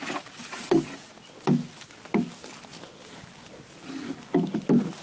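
A series of short, sharp knocks: three evenly spaced about a second in, the first the loudest, then two more near the end.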